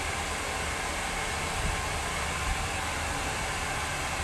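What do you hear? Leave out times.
Handheld hair dryer blowing steadily while a customer's hair is dried, a constant airy hiss.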